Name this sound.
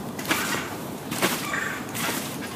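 trampoline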